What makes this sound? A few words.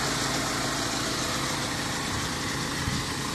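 van engine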